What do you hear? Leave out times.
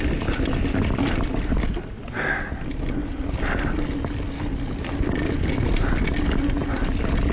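Diamondback Mission 1 mountain bike running fast down a dirt trail. Wind buffets the microphone, and the bike rattles and knocks with tyre and frame noise over the bumps.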